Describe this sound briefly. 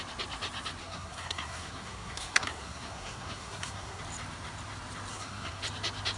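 Australian Terrier panting steadily, over a faint steady low hum.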